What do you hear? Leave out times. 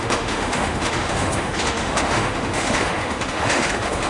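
Loaded narrow-gauge field-railway tipper wagons rolling past on the track: a steady rumble with many clacks and knocks from the wheels and couplings.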